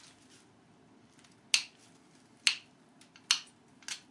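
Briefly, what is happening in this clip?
Pressure flaking a chert Dalton point with a copper-tipped flaker.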